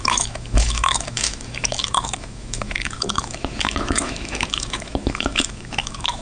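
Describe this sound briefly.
Hard candy-coated chewing gum pieces clicking and tapping against one another as fingers pick them from a pile and set them down in rows, in quick irregular clicks.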